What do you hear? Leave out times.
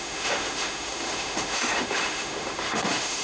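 Scattered light knocks and clicks as a new rubber cargo hatch seal on a C5 Corvette is pushed and worked by hand onto the edge of the hatch opening.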